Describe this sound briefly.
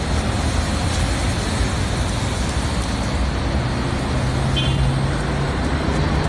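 Automatic car wash running: its rotating brushes and drive machinery give a steady whirring rumble.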